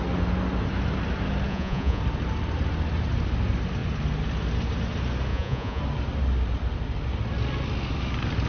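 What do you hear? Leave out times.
Airbus A330-200F cargo jet's engines passing overhead, a steady low rumble with a slowly gliding tone early on, mixed with street traffic noise.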